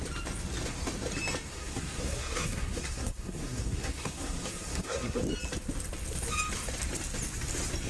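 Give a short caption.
Steady rumble of a freight train's covered hopper cars rolling past, wheels clacking over rail joints, with occasional short faint squeaks.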